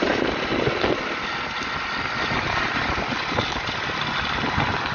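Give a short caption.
A small engine running steadily, with the hoofbeats of a single-footing horse on dry dirt heard over it.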